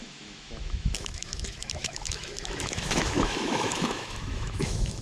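Water splashing and sloshing around a hooked fish fighting on a fly line. A quick run of sharp clicks comes about a second in, and the splashing grows denser near the middle.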